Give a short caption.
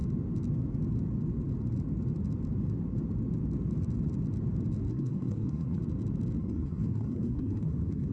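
A Boeing 737-800's CFM56-7B jet engines and the aircraft rolling down the runway at takeoff power, heard inside the cabin as a loud, steady deep rumble.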